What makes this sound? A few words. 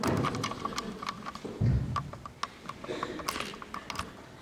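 handling noise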